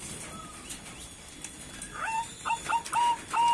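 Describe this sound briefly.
Zebra dove (perkutut) calling.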